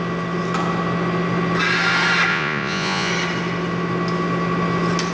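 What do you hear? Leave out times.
Fast pneumatic sample-transfer system cycling a sample capsule back and forth through its tube line at lowered air pressure. Air hisses in several bursts.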